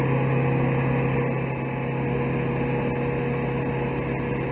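A machine running with a steady low hum and a fainter higher tone above it.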